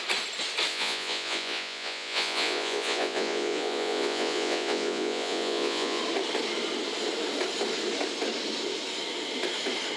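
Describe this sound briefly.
Container freight wagons rolling past, their wheels clicking rapidly over the rail joints.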